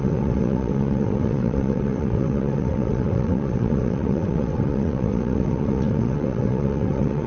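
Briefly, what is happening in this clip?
Steady low rumble of room background noise, unchanging throughout, with nothing else standing out.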